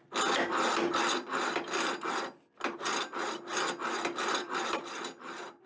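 The movable steel vise jaw of a 7x12 horizontal bandsaw is slid rapidly back and forth by hand on the cast-iron vise bed. It makes a rhythmic metal-on-metal scraping at about three to four strokes a second, with a short break about two and a half seconds in, and stops near the end.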